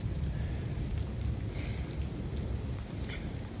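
Rain falling steadily in a storm, with a steady low rumble underneath.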